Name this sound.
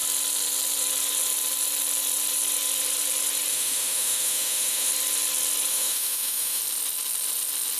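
angle grinder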